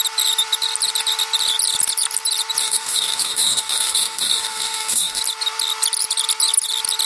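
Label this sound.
sped-up speech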